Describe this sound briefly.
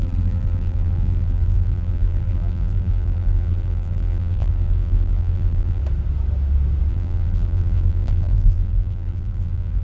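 Steady low rumble of a vehicle driving through traffic.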